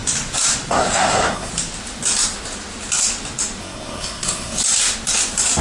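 A run of short, irregular clicks and rustles from hands handling small objects at a table, a few a second.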